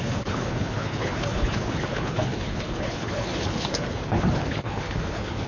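Steady wind noise on the microphone over a low steady hum, with a single short knock about four and a half seconds in.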